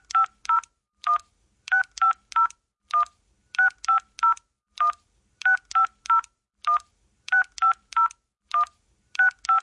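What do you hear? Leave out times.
Touch-tone telephone keypad dialing: quick runs of about six two-tone beeps.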